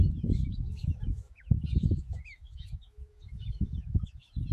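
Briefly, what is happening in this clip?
Chickens foraging, with many short chirping and clucking notes. Repeated low rumbling bursts of noise on the microphone are louder than the birds.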